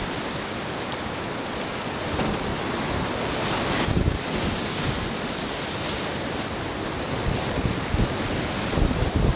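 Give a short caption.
Whitewater rapids rushing, heard from within the rapid as the kayak runs it.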